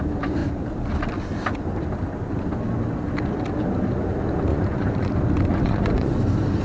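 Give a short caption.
Cabin sound of a 2020 Toyota RAV4 XLE driving over a dirt and sand wash: a steady low rumble of engine and tyres with scattered small knocks and rattles.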